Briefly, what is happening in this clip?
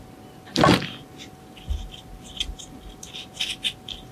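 Hard plastic toy food pieces and a plastic toy shopping basket clicking and clattering as they are handled.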